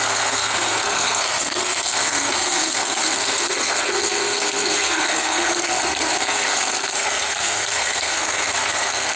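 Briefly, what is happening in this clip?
Marinated, rice-flour-coated chicken pieces deep-frying in hot oil in a kadai: a steady sizzle.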